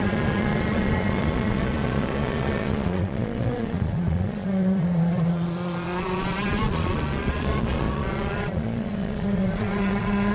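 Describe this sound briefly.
A TM K9C 125cc two-stroke shifter kart engine at racing speed. Its note climbs in pitch through the gears with brief breaks at each shift, and drops several times as the revs fall going into corners.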